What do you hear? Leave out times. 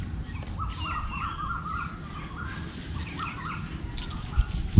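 Birds calling over and over in short clustered bursts, with a few sharp clicks.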